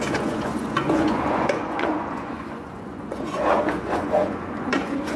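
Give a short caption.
Pork ribs in red salsa sizzling in a frying pan while a wooden spatula stirs them, with scattered scrapes and knocks against the pan.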